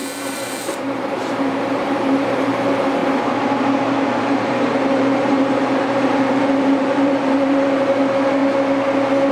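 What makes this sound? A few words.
TIG welder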